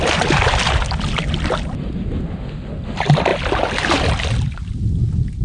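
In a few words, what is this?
fish splashing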